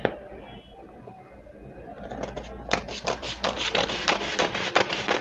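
Scissors cutting through pattern paper: after a short quiet, a quick run of snips starts about two seconds in and goes on steadily.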